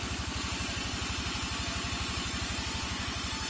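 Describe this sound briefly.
Band sawmill running steadily, a low even drone from its drive under the hiss of the blade cutting through albasia wood logs.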